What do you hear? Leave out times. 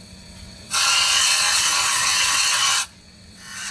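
Steel pinion gear teeth being ground on a bench grinder's thin abrasive disc: a loud, hissing grind in long spells.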